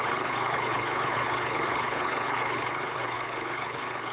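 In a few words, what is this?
hum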